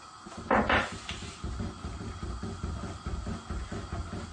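Two quick knocks of kitchen utensils or containers being handled about a second in, followed by a low, uneven rumble.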